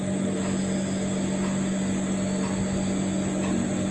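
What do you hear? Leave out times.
Pot of vegetable and prawn curry simmering, a steady bubbling hiss over a constant low hum.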